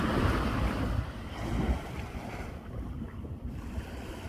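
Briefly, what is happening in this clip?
Small waves washing onto a sandy beach.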